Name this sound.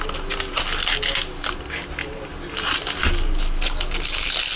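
plastic wrapper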